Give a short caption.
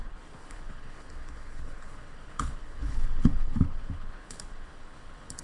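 Computer mouse clicking while working through software menus.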